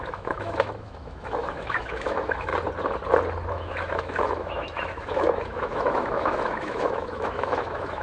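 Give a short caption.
Hands swishing and rubbing something in water in a plastic basin.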